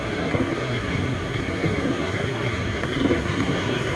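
Motorbike engine running steadily while riding along a paved road, with wind and tyre noise.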